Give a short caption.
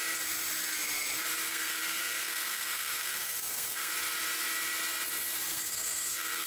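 WEN benchtop belt sander switched on and running.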